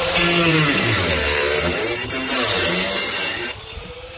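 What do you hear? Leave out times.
Angle grinder cutting through a car's rusted sheet-steel rocker panel in two long runs.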